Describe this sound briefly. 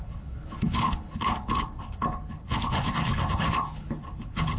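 Wire brush scrubbing the rusty steel pad slide surfaces of a brake caliper carrier clean, in uneven back-and-forth strokes.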